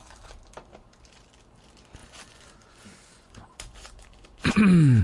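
A foil trading-card pack wrapper being torn open and crinkled by hand, with faint crackles and clicks. Near the end a person's voice comes in much louder, one drawn-out sound falling in pitch.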